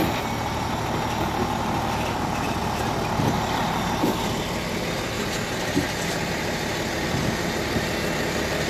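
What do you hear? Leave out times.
Diesel light-rail railcars with MAN engines running as the coupled train rolls slowly past, one unit towing the other.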